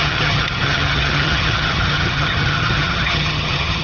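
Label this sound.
car engine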